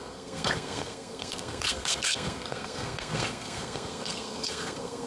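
Wild bees buzzing steadily around their exposed comb in a dug-out ground nest, with a few sharp clicks and rustles near the start and middle.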